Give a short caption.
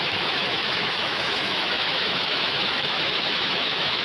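Heavy rain pouring steadily onto wet gravel ground and puddles, an even, unbroken hiss of splashing drops.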